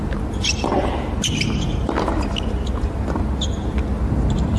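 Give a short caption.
Tennis rally on a hard court.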